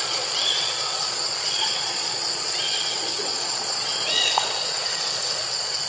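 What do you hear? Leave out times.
Forest ambience: a steady, high insect drone.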